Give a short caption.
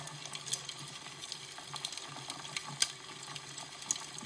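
Fire crackling: frequent irregular pops and snaps over a steady hiss and a low steady hum.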